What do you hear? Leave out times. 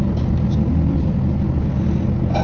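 Steady low rumble.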